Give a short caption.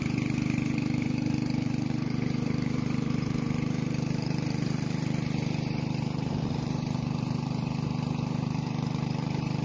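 A small engine running steadily at one constant speed, driving a water pump.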